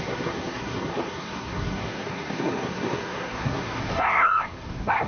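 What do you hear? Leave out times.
Wind buffeting the microphone, a steady rumble and hiss.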